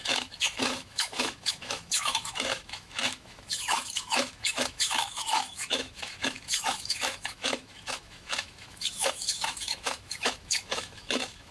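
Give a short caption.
Hard clear ice cubes being crunched between the teeth.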